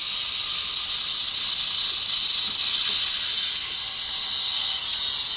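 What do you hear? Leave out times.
Eastern diamondback rattlesnake rattling its tail.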